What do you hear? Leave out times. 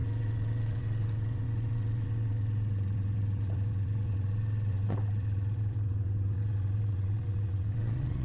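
Quad (ATV) engine running at a steady speed.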